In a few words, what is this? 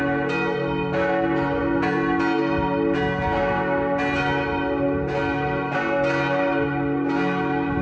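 church bell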